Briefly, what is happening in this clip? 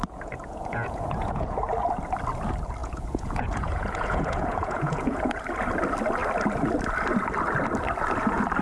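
Muffled underwater noise picked up by a submerged camera: a steady low rumble with swishing and gurgling of water moving past the camera, dipping briefly a few times.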